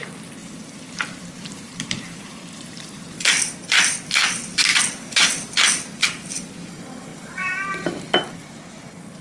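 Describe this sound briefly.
A run of kitchen sounds.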